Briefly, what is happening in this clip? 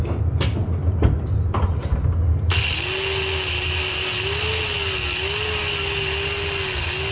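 Angle grinder grinding down a weld bead on a steel chainsaw muffler, its whine dipping and rising as the disc is pressed into the metal. A few knocks come first.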